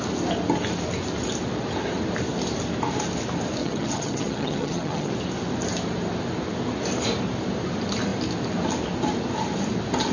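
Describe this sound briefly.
Hand-eating sounds: fingers mixing rice and dal on a steel plate, with wet chewing and mouth clicks. Scattered short clicks and taps.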